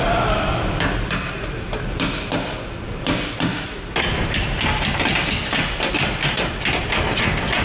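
Hammer blows on the steel of a Hyundai Tucson's roof, with a flat blade against the cut edge of the roof opening. A few sharp metallic strikes, spaced apart, come first. From about four seconds in, a fast run of lighter taps follows, about four or five a second.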